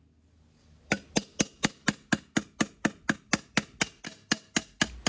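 Light hammer blows on the edge of a stainless steel pipe, a steady run of quick taps about four or five a second, starting about half a second in. The end is being gently turned over an aluminium former inside the bore, shrinking and radiusing it into a curve.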